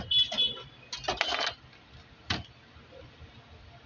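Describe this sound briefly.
A long knife slicing through a crisp grilled sandwich on a paper plate.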